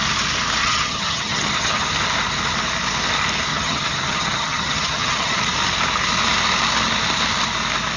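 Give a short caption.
Hasatsan H230 engine-driven vacuum hazelnut harvester running steadily, its suction hose drawing hazelnuts and leaves up off the ground.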